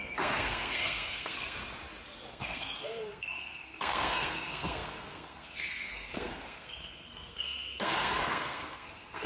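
Badminton rackets striking a shuttlecock in a fast doubles rally: sharp cracks about every one to two seconds, echoing in a large hall.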